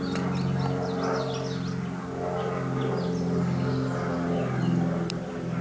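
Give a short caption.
A steady low engine or motor drone whose pitch shifts slightly now and then.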